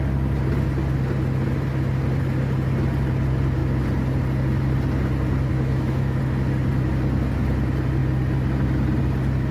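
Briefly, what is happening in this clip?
Engine and road noise heard inside a truck cab while driving: a steady low hum under an even rumble, with no change in speed or gear.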